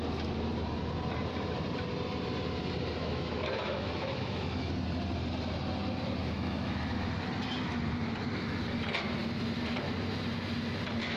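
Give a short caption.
Diesel engine of heavy construction machinery running steadily.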